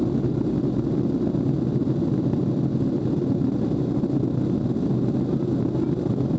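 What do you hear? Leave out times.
Steady cabin noise of a Lockheed L-1011 TriStar airliner in flight, heard from inside the cabin: an even, unbroken rumble of its engines and the airflow over the fuselage.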